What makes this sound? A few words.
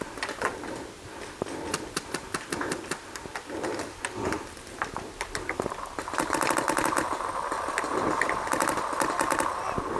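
paintball marker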